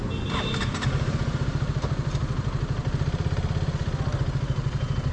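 KTM Duke 200's single-cylinder engine idling with a steady, even, rapid pulse, with some brief clatter about half a second in.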